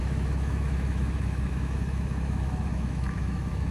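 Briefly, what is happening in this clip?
Ram 2500 heavy-duty pickup truck's engine idling, a low, steady rumble.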